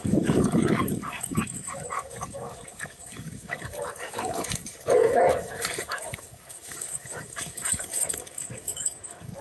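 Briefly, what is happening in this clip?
Dogs in a group.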